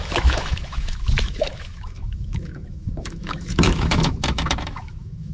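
Hooked largemouth bass splashing and thrashing at the surface beside the boat, with a loud knock against the boat a little past the middle as it is brought aboard. A low rumble of wind or water sits underneath.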